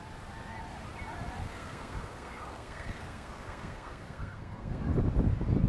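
Gulls calling, many short, wavering calls overlapping one another. About five seconds in, a louder low rumble comes in underneath.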